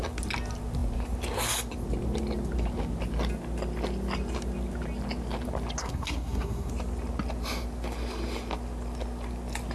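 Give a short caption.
Close-up chewing and biting of crispy fried chicken fillet and rice eaten by hand, with scattered crunches and wet mouth clicks over a steady low hum.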